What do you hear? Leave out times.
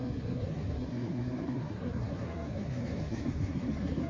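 CN freight train rolling past: a loud, steady rumble of the train on the rails, with a steady hum running through it.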